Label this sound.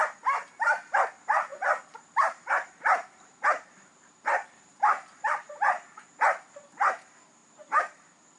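dog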